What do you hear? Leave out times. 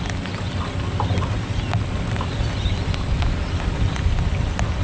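Rain falling, a steady hiss with scattered sharp ticks of drops, over a low rumble.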